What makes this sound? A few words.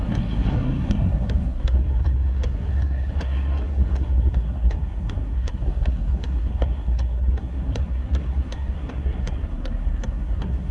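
car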